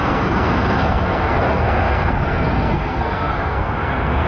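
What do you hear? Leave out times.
Boeing 737 airliner's CFM56 jet engines on final approach, passing close overhead with gear down.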